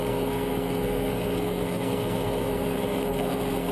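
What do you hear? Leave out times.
Guimbal Cabri G2 helicopter heard from inside the cabin in a low hover: its four-cylinder Lycoming piston engine and rotors running steadily, a constant hum made of several held tones over a rushing noise.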